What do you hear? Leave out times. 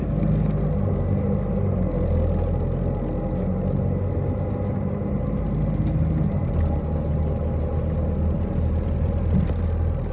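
City bus running, heard from inside the cabin: a steady low engine and road rumble.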